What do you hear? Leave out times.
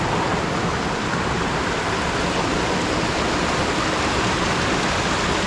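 Rushing water of a rocky stream cascading over boulders, a steady even rush.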